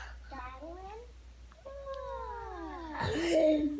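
A toddler's high-pitched vocalizing: short wavering squeals, then a long falling squeal ending in a loud shriek near the end.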